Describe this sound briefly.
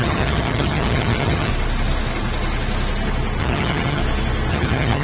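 Bus engine and road noise heard from inside the driver's cabin: a steady low drone as the bus rolls slowly forward.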